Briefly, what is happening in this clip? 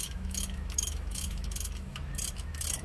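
A hand ratchet wrench clicking in quick, even runs as bolts are turned on the output housing of a ZF truck transmission.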